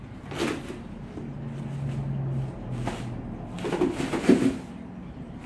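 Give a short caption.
Thin plastic sheet crinkling and rustling in several short bursts as a cat steps and crouches on it.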